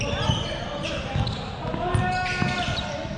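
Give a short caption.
Basketball game play in a large gym hall: a basketball bouncing on the wooden court in many short sharp thuds, with players' voices calling out, all echoing in the hall.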